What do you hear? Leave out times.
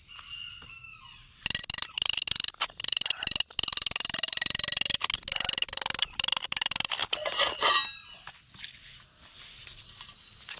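Clinks, knocks and scrapes of a concrete core being worked loose from a diamond core bit.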